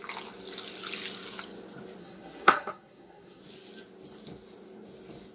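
Water poured from a measuring cup into a glass bowl of seeds for about two seconds, then one sharp knock just under two and a half seconds in as the measuring cup is set down. Faint stirring of the wet seeds with a spatula follows.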